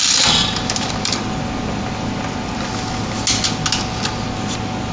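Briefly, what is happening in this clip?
Starter mounting bolts being run in under a car. A ratchet clicks in short runs.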